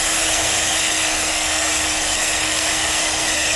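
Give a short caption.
An electric power tool running steadily while abrading the steel blade of a pair of tailor's shears, resurfacing it to take out pitting, with a steady grinding hiss over one motor tone.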